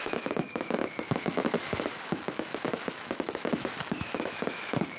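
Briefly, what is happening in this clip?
Mascletà firecrackers going off in a continuous rapid barrage of sharp bangs, on the ground and bursting in the air.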